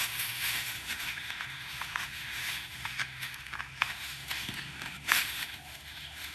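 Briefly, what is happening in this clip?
Hand digging through soil and dry grass stems around a wapato (duck potato) plant to reach its tuber.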